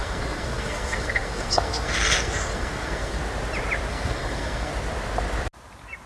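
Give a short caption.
Small songbirds chirping in short, high phrases over a steady outdoor hiss.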